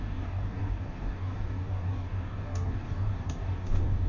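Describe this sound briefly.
A few sparse computer mouse clicks, some in quick pairs, made while selecting options in a web page, over a steady low hum.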